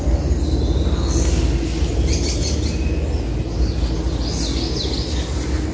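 A few short, high bird chirps over a steady low rumble of background noise.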